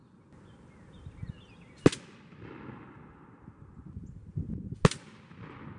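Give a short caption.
Three shots from a .62-calibre cylinder-bore flintlock fowler firing black-powder turkey loads, heard from beside the target downrange. Each is a single sharp report that rings out into a fading echo.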